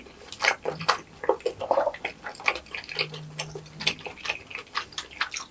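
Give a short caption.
Eating sounds from tteokbokki, kimbap and fried snacks: wet, sticky chewing and mouth smacks, many short irregular clicks.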